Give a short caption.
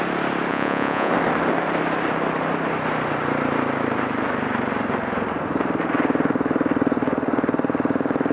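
Motorcycle engine running under way up a climbing road, its pitch falling and rising several times as the throttle opens and closes.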